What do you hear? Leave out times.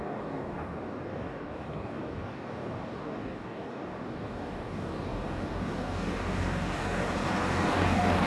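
Steady outdoor hiss of wind and surf.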